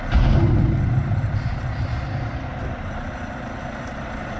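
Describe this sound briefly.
Mack MRU garbage truck with a Heil front-loader body working a dumpster: its diesel engine runs and revs to drive the hydraulic arms.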